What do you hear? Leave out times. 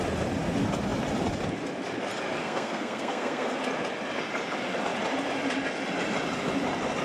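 Diesel-hauled freight train of empty timber wagons passing close by.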